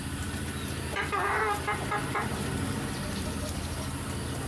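Chickens feeding: one call about a second in, followed by three short clucks. A steady low hum runs underneath.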